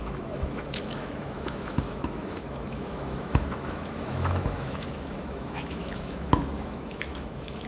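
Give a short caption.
Eating by hand from plates: quiet chewing and fingers mixing rice on the plates.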